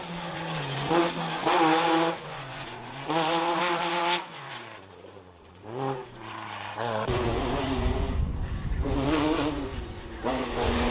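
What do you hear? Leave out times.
Class 10 off-road race cars running hard, their engines revving up and falling back again and again as they accelerate and lift.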